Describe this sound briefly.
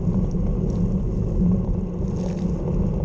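Steady low wind rumble on the microphone of a bicycle-mounted camera moving at about 33 km/h, mixed with tyre noise on wet tarmac.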